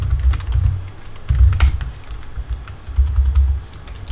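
Typing on a computer keyboard: irregular key clicks, with one louder keystroke a little under two seconds in, over a low rumble.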